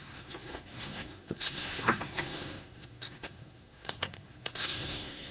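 Pages of a paperback book being turned and smoothed flat by hand: soft paper rustling and brushing with a few small ticks, and a longer swish of hands sliding across the page near the end.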